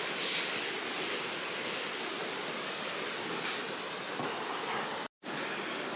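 Rushing mountain stream tumbling over rocks and small waterfalls, a steady rush of water. A single faint knock comes a little past three and a half seconds in, and the sound cuts out for a moment about four and a half seconds in.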